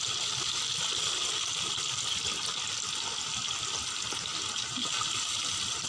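Chicken pieces deep-frying in hot oil in a wok, a steady sizzle with fine crackling throughout.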